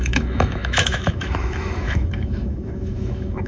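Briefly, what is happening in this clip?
Handling noise from a phone camera being moved and set in place: faint rubbing with scattered small clicks and taps.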